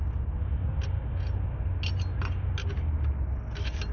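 Scattered light clicks and taps of a metal catch can bracket and plastic fittings being handled and repositioned in an engine bay, over a steady low rumble.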